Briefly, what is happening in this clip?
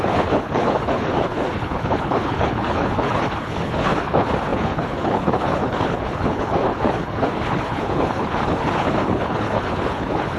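Heavy wind rush buffeting the microphone of a motorcycle at highway speed, with the bike's running and road noise blended underneath.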